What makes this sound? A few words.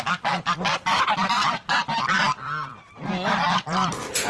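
goose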